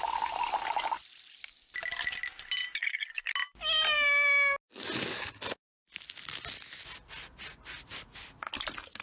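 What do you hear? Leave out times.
Soda poured from a bottle into a glass of ice, the pitch of the pour rising as the glass fills.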